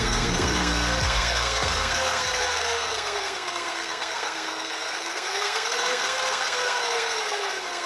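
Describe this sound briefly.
Kids' ride-on car's electric drive motors and plastic gearboxes running on a 14.4 V drill battery through a PWM speed controller, their whine rising and falling in pitch as the controller is turned between low duty settings.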